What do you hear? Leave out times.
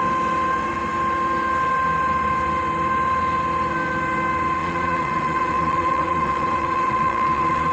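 KCP 52 m truck-mounted concrete pump running as its boom unfolds: engine and hydraulics with a steady high whine.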